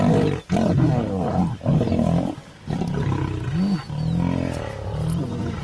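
Lions snarling and roaring while fighting, in several loud bouts broken by brief pauses.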